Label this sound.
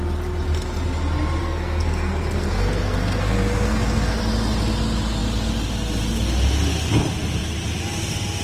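track loader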